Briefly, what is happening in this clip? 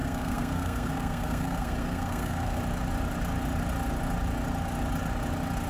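Oilless refrigerant recovery pump running steadily, pumping refrigerant into a recovery cylinder: an even mechanical hum with a few constant tones over a low rumble.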